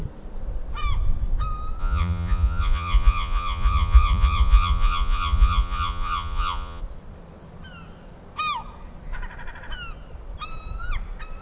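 Gulls calling: a few single calls, then a fast run of repeated falling yelping calls at about four a second, then scattered calls near the end, over a low rumble.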